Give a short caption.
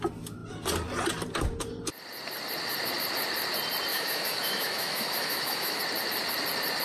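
Clicks and knocks as a wire whisk is fitted to a Hamilton Beach stand mixer.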